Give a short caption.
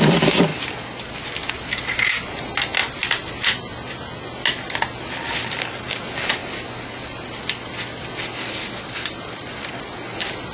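Metal clicks and clatter from handling and squeezing an olive puller on copper pipe and compression olives.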